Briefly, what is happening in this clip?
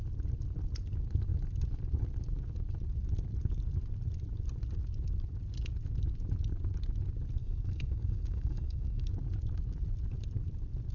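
Wood logs burning in a fireplace: a steady low rumble of flame with frequent, irregular sharp crackles and pops.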